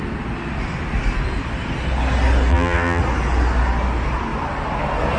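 Road traffic running past, with a deep engine rumble that grows loud about two seconds in and eases off near the end.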